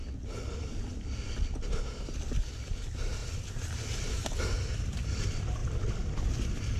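Mountain bike ridden along a dirt trail, heard from a rider-mounted camera: a heavy low rumble of wind on the microphone and tyres on dirt and leaves, with scattered clicks and rattles from the bike.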